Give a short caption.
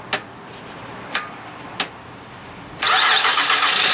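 A few short knocks.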